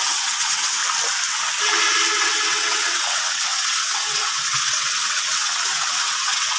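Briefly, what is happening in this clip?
Water gushing steadily from a pipe into a fish tank and splashing onto the surface.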